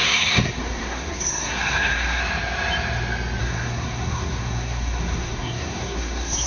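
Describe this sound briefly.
2004 Haas TM-1 CNC vertical mill at work cutting metal.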